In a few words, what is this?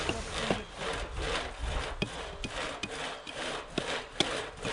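hand saw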